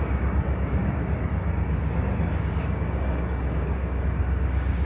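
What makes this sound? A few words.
diesel locomotive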